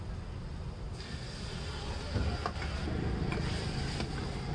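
Water poured from a steel jug into a hot kadai of frying vegetable masala, setting off a steady sizzling hiss about a second in, while a steel ladle scrapes and clinks against the pan as it is stirred.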